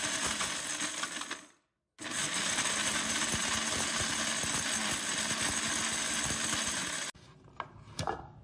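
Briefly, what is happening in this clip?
Electric mixer grinder's stainless-steel jar grinding whole green cardamom and spices into chai masala powder.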